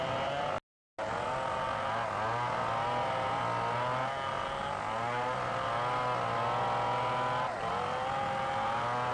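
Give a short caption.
Two Stihl chainsaws, one a Stihl 381, running near full throttle while ripping a big log lengthwise along the grain. Their engine pitch wavers as the chains bite and ease in the cut.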